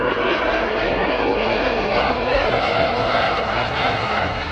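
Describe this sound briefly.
Panavia Tornado's twin RB199 turbofan engines.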